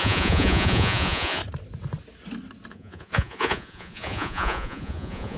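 Strong hurricane wind blowing through trees and buffeting the microphone, cut off abruptly a little under one and a half seconds in. A handful of sharp clicks and short rustles follow, then faint steady noise.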